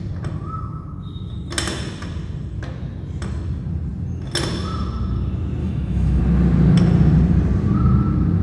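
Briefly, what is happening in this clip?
Hands knocking and rattling the door and handle of an old metal box: a few sharp metallic knocks that ring briefly.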